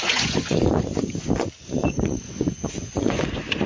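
Water sloshing and splashing against the side of a small boat as a large speckled trout is lowered into the water for release, with wind buffeting the microphone.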